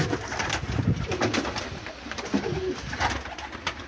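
Domestic pigeons cooing inside a loft, with a few sharp clicks.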